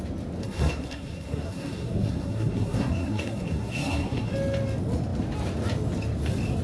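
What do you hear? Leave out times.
Heritage railway carriage running along the track, heard from on board.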